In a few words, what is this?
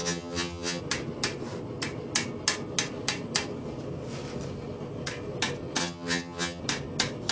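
hammer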